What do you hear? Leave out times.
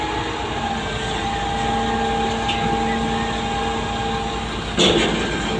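Concrete boom pump truck's engine and pump running with a steady drone while concrete is pumped up the boom. A few sharp knocks come through it.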